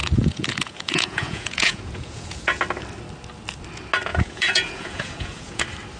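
Irregular clicks, knocks and clinks of cooking work: utensils and dishes being handled, with a few sharper knocks around the middle.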